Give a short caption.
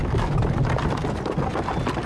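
Several horses walking, their hooves clopping in a dense, irregular patter, over the low rumble of horse-drawn wooden-wheeled carts rolling along.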